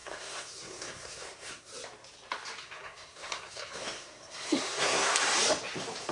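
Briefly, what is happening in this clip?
Cardboard boxes being handled and opened: flaps pulled back and the boxed welder slid out and set down, with scraping and rustling of cardboard and many light knocks.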